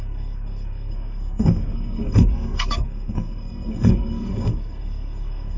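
Several loud knocks and thuds close to the microphone over a steady low hum, with a quick run of small rattling clicks in the middle.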